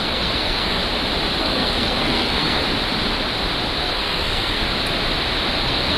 津板路, Nangan Township - sound of the waves
sound of the waves, Birdsong
連江縣, 福建省 (Fujian), Mainland - Taiwan Border